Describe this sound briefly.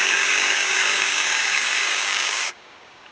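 Cordless electric ratchet running, backing out the 10 mm bolts that hold the charcoal canister. It makes a few light clicks.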